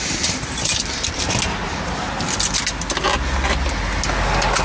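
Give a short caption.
Car keys jangling on their ring as the ignition key is turned in a 2010 Chevrolet Traverse.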